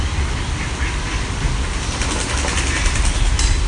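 Wind rumbling on the microphone outdoors, with faint bird calls in the background and a fast run of faint high ticks in the second half.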